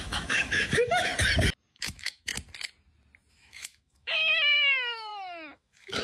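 A cat gives one long meow that falls steadily in pitch, lasting about a second and a half, a little past the middle. Before it, a loud scratchy rasping noise with rapid strokes ends abruptly, followed by a few soft clicks.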